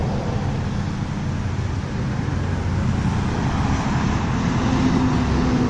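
Road traffic rumbling, with a school bus's engine drone growing louder as it drives past in the second half.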